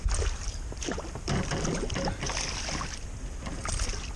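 Water splashing and sloshing against a small inflatable boat as a hooked chain pickerel thrashes at the surface beside it, with scattered short knocks and clicks and a low wind rumble.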